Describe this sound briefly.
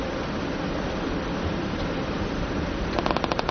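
Steady road and engine noise inside the cabin of a moving car.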